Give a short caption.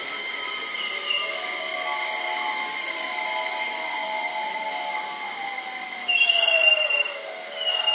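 JR West 321 series electric train pulling into the station and braking to a stop. The wheels run on the rails with a steady high squeal, and the whine of its traction motors slides down in pitch as it slows.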